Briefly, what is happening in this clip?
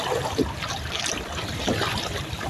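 Water splashing and trickling against the hull and outrigger floats of a sailing kayak under way, in an uneven run of small splashes.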